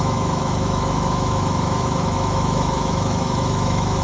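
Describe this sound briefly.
Truck-mounted forklift's engine running at idle.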